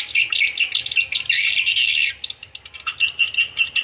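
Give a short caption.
Swiftlet lure call.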